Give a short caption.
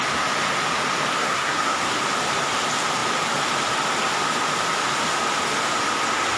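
Steady heavy rain pouring down, an even hiss with no let-up, with a steady high-pitched tone running through it.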